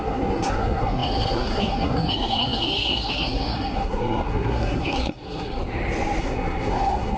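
Go-kart at racing speed heard from on board: a steady motor whine with tyres squealing in intermittent stretches through the corners. The sound briefly drops away about five seconds in.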